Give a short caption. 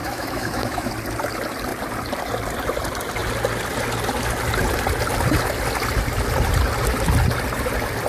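Running water trickling steadily, as from a stream, with a faint steady low hum underneath and a few small ticks.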